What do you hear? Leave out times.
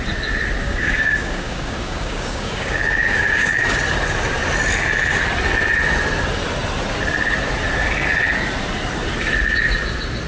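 Frogs calling in a chorus.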